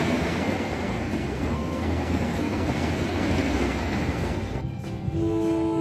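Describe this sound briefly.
Indonesian (KAI) passenger train running through the station at speed, with a steady rushing and rattling of wheels on rails. The locomotive horn sounds in blasts several times.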